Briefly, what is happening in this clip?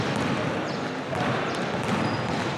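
Basketball dribbled on a hardwood gym floor.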